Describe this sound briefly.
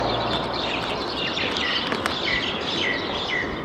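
A bird chirping.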